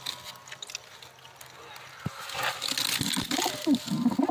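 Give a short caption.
Domestic pigeons in a nest box.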